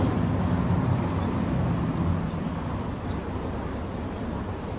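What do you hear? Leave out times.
A distant engine running with a low, steady drone that shifts in pitch a few times.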